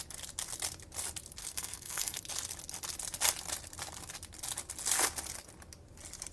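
Plastic wrapper of a trading-card pack being torn open and crinkled, a dense crackling with a few louder rips that eases off about five and a half seconds in.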